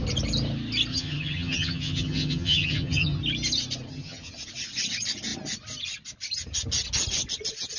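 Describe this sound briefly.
A flock of budgerigars chirping and chattering without pause, with many overlapping high calls.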